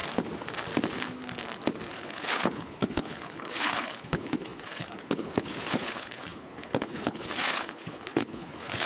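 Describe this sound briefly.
Fireworks display: a fast, unbroken run of sharp bangs from shells launching and bursting, with crackling, hissing bursts between them.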